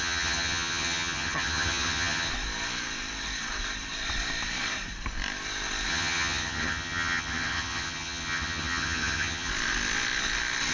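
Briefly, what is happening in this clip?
Dirt bike engine running hard under load, revving up and down as the rider works the throttle over a rough, sandy trail, with clatter from the bike.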